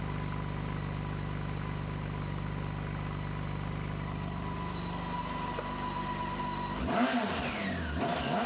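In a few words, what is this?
motorcycle engine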